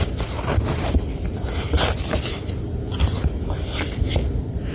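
Pokémon trading cards being handled and slid one by one from the front of a stack to the back, giving soft, irregular clicks and ticks as the card edges knock together; the loudest click comes about a second in.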